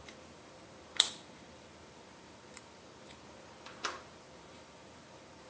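Three small, sharp metallic clicks spread over several seconds, the loudest about half a second in: a tiny flathead screwdriver working under the metal retaining clip of a CR2032 coin-cell holder as the battery is pried out.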